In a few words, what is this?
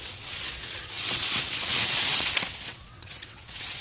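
dry grass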